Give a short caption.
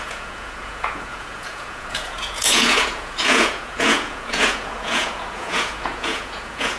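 Crinkling of a plastic snack bag as a hand reaches in.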